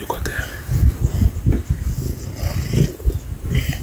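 Lioness growling at a male lion: a run of short, low, rough growls as she snarls at him.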